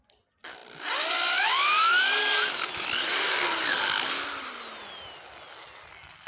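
Corded electric drill boring into a steel C-channel purlin: the motor's pitch rises as it spins up, it runs hard through the middle, then its pitch falls as it winds down over the last couple of seconds.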